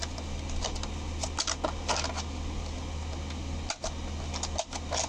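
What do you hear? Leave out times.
Hands handling and opening clear plastic pen packaging.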